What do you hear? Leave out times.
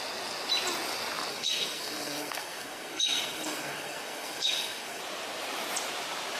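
American robin alarm calls.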